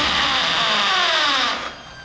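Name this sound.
electric drill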